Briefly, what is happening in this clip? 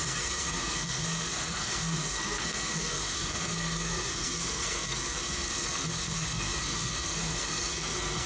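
Chicken sizzling and steaming in a covered frying pan, a steady even hiss.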